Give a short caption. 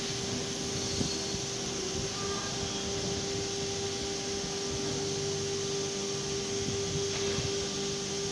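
Industrial CNC router running with a steady mechanical hum and one steady tone throughout.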